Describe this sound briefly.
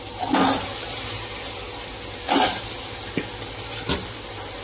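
Pieces of marinated raw chicken dropped into a pan of hot onion-tomato masala.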